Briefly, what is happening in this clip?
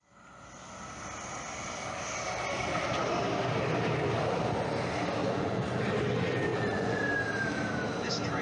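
A light-rail train running past on the adjacent track.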